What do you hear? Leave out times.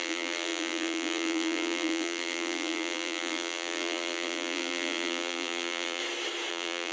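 Bench grinder fitted with a sanding disc running while a steel twist drill is ground against the abrasive to a four-facet point: a steady motor hum under a dense grinding hiss.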